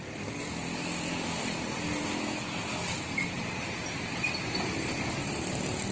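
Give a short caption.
Road traffic at a level crossing: motorcycles and cars running past over the rails.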